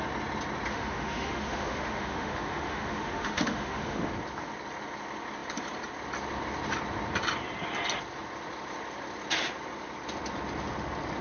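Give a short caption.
Fire engine's diesel engine idling with a steady drone, with a few short sharp knocks and clatters scattered through it.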